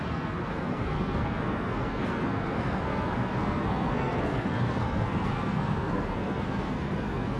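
Steady city street traffic noise: a continuous rumble of cars passing on the road beside the sidewalk.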